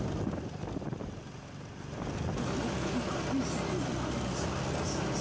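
A vehicle engine running at low revs under busy street-traffic noise, with a brief dip in loudness about one and a half seconds in and indistinct voices after it.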